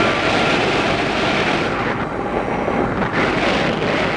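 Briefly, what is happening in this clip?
Wind from the glider's airspeed rushing over the microphone in paragliding flight: a steady rushing noise that eases and picks up again several times.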